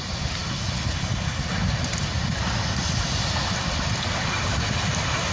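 Steam locomotive hauling passenger coaches rolling past: a steady low rumble and hiss, slowly getting louder.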